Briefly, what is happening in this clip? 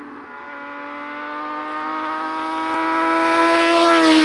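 Sport motorcycle engine at high revs.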